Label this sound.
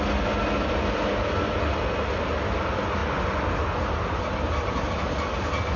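freight train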